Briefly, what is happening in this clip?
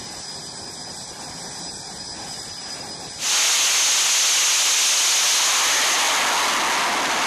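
Jet engines on an aircraft carrier's flight deck: a steady roar with a high whine.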